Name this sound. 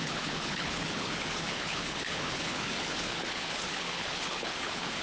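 rain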